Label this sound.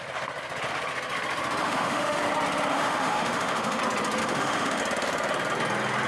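vehicle engine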